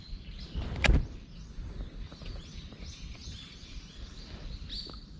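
Birds chirping over and over in short high calls, with one sharp click about half a second in and a fainter one near the end.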